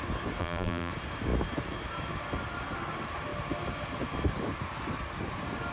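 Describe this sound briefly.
Alstom NS-16 rubber-tyred metro train running at speed, heard from inside the car: a steady running rumble with scattered knocks and clatters and faint whining tones.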